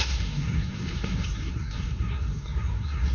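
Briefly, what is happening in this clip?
Outdoor rural ambience.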